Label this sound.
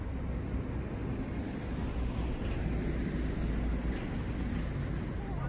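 traffic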